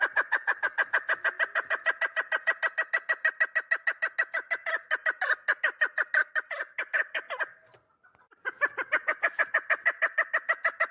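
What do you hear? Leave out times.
Chukar partridge calling.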